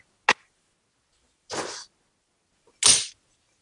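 A few sharp ticks and taps with a faint rustle between them: a paper reference print being handled and moved over the table.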